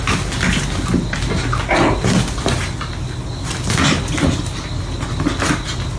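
Maltese puppies giving a few short play barks while they romp and wrestle, the loudest about one and a half and three and a half seconds in.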